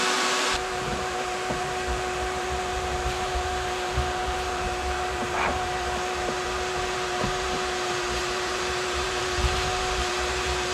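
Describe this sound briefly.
Shop vacuum running steadily with a motor whine while its hose sucks dry debris out of a car's glove-box opening.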